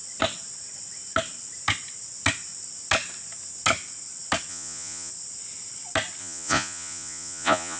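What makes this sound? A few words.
blade chopping wood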